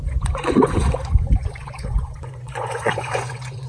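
Water sloshing and splashing close by in two irregular bursts, about a second in and again about three seconds in, over a steady low hum.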